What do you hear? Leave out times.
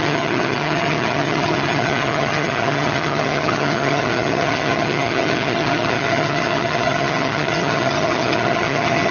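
Small tractor's diesel engine running steadily under load as it pulls a rotavator through tall dhaincha, ploughing the green-manure crop under.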